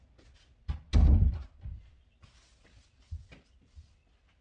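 A front door shutting with a thud about a second in, followed by a few fainter knocks.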